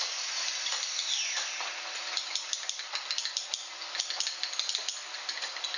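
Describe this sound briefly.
Steel hand chisel cutting and scraping into wood clamped in a vise: a dense run of small scratchy clicks.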